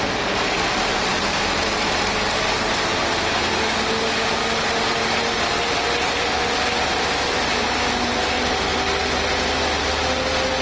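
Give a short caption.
Inside a 1988 Ikarus 280.03 bus under way: its underfloor six-cylinder Rába diesel engine runs steadily under the floor, with road noise and body rattle.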